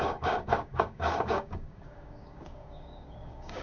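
A metal drawer knob being screwed on by hand against the drawer front: a quick run of short scraping strokes, about four a second, that stops about two seconds in. A faint knock comes near the end.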